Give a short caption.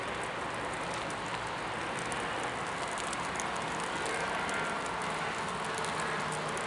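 A painted canvas burning.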